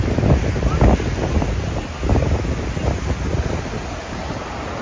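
Surf breaking and washing up a sandy beach, with wind buffeting the microphone in low gusts during the first three seconds.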